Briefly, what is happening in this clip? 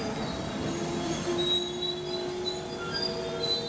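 Amtrak passenger coaches rolling slowly past with a steady rumble of wheels on rail.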